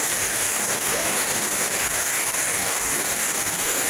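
Steady even hiss with no distinct events.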